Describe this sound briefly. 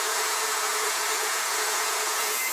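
Table saw running and crosscutting plywood on a sled.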